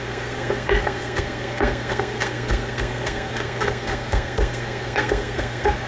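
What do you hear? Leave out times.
Chef's knife chopping dill on a wooden cutting board.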